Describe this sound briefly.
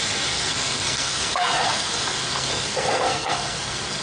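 Butter sizzling in a carbon-steel frying pan over a campfire.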